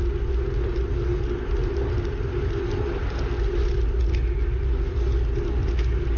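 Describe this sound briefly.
Wind buffeting the microphone of a camera on a moving bicycle: a steady low rumble with a few faint ticks.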